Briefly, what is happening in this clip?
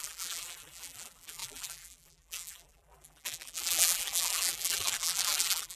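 Plastic trading-card pack wrapping crinkling and crumpling in several bursts.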